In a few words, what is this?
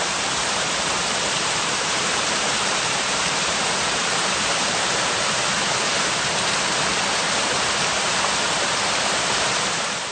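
creek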